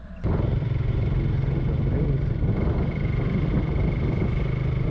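Motorcycle engine running steadily on the move, with road and wind noise; it cuts in suddenly about half a second in.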